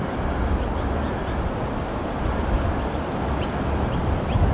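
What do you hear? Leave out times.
Wind rumbling steadily on the microphone.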